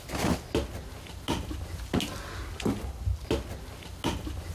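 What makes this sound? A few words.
footsteps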